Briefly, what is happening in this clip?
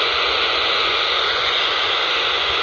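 Steady hiss of radio static from a handheld scanner's speaker, tuned to CB channel 35 (27.355 MHz AM) with no station transmitting. A faint steady whistle sits under the hiss.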